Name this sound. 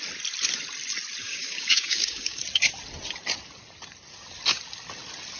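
waterfall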